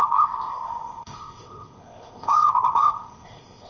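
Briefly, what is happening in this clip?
Zebra dove (perkutut) cooing.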